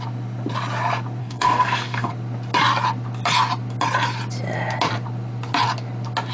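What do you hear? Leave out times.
A metal spoon stirring rice porridge in a stainless steel pot, with irregular clinks and scrapes against the pot, over a steady low hum.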